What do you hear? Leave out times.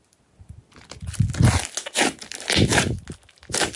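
Hands squeezing and pressing a large mound of glossy slime: a string of wet squelches and sharp clicking pops, each starting suddenly and trailing off.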